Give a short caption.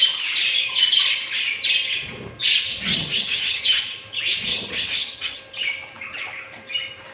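A colony of budgerigars chirping and warbling.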